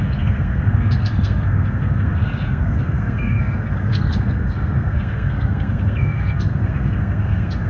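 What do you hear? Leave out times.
Wild birds chirping and calling in short, scattered notes over a steady low rumble.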